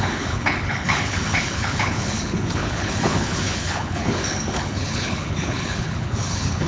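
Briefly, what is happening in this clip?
Steady low workshop rumble with scattered light clicks and taps as wires and parts are handled at a hub-motor stator's axle.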